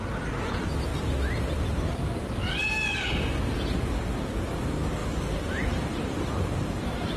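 A peacock gives one loud call about three seconds in, a short wail that rises and falls in pitch with several overtones, over a steady background hiss. A couple of faint short rising chirps come earlier and later.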